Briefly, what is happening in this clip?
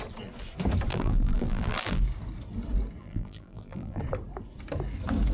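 Laser sailing dinghy under way: irregular clicks and knocks from the boat's fittings and rigging over a low, uneven rumble.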